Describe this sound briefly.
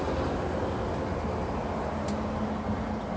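A heavy lorry passing close by.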